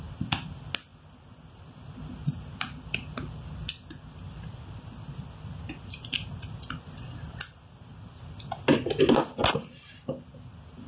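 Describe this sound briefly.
Scattered small clicks, taps and knocks from fingers handling the parts of a disassembled Nokia 6600 slide phone, pressing on its display connector and circuit board, with a few short clusters of louder knocks.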